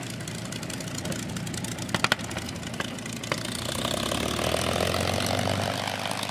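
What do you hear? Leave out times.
P-51 Mustang's Merlin V-12 piston engine idling with a steady hum.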